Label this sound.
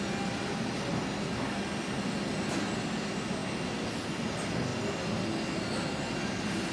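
factory machinery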